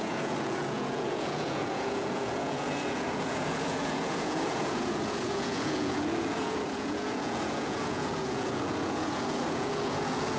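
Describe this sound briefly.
A pack of IMCA Modified dirt-track race cars running at racing speed, their V8 engines blending into one loud, steady sound, with engine pitch rising and falling as cars go through the turns.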